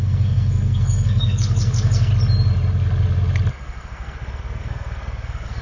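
Motorboat engine running steadily with a low drone, which cuts off abruptly about three and a half seconds in, leaving a much quieter outdoor background.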